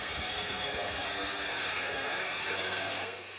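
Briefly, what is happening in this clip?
Electric angle grinder with a cut-off disc cutting through metal, its motor pitch sagging and wavering under load.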